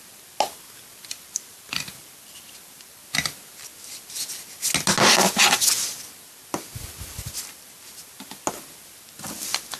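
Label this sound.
foil wrapper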